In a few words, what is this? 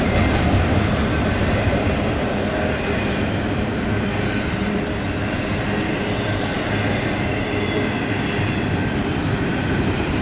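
freight train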